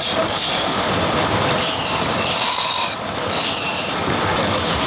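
Wooden spindle spinning on a lathe while a hand-held turning chisel cuts into it, giving a run of scraping cuts of about a second each with a brief break about three seconds in, over the steady running of the lathe.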